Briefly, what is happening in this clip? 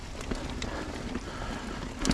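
Mountain bike rolling over a dirt and rock trail: tyres crunching, with the frame and chain rattling and knocking over bumps and wind rumbling on the microphone.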